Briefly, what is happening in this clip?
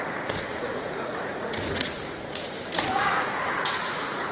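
Kendo bout: the fencers' wavering, drawn-out kiai shouts, broken by many sharp clacks of bamboo shinai striking and stamps of bare feet on the wooden floor at irregular moments.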